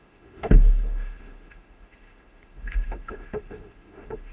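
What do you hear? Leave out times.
Kayak paddling on calm water: paddle blades dipping and splashing, with drips between strokes, in a Pelican Quest 100 kayak.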